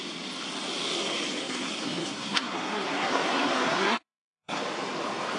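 Steady rushing background noise, like outdoor wind or distant traffic, growing slightly louder, with one sharp click near the middle. About three and a half seconds in it drops out to total silence for half a second, then resumes.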